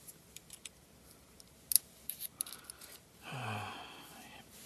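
Small clicks and handling of a USB charging cable as its USB-A plug is fitted into a USB-A-to-USB-C adapter, with the sharpest click just before two seconds in. A brief low hum from a man's voice, falling in pitch, follows a little past halfway.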